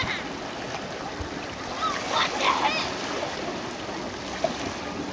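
Calm sea lapping and washing over flat, low shoreline rocks: a steady soft wash of water, with brief distant voice-like calls about two seconds in.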